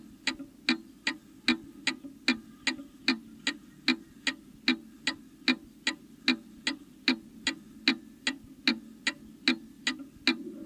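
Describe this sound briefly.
Domestic mantel clock ticking: a fast, even run of sharp mechanical ticks that never breaks or changes pace.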